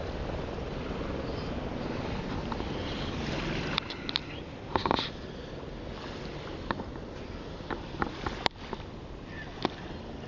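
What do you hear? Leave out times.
Steady wind and water noise while wading in shallow water.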